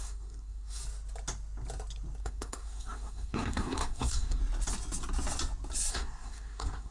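Handling of a bread maker's baking pan and parts in the machine: scattered clicks and knocks of metal and plastic, with the loudest knock about three and a half seconds in, over a low steady hum.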